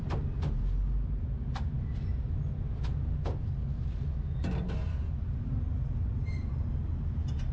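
Steady street traffic rumble with sharp knocks about once a second, irregularly spaced.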